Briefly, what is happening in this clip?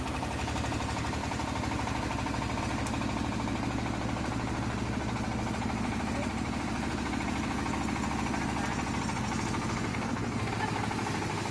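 Paddy threshing machine running steadily, its beater drum driven by belts from a small single-cylinder diesel engine with a fast, even pounding beat, as rice stalks are fed in and threshed.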